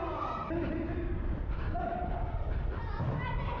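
Indoor small-sided football: players' voices calling out and echoing in a large hall over the low rumble and thuds of the camera wearer moving about, with one louder thud a little after three seconds in.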